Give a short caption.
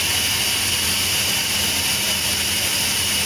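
Steam locomotive No. 850 standing with steam hissing steadily from a valve on top of its boiler, over a faint low hum.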